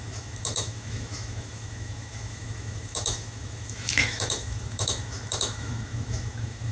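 Computer mouse clicking: about six separate clicks spread unevenly over a few seconds, most of them a quick double tick, over a faint steady low hum.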